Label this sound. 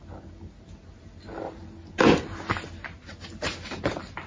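glass and paper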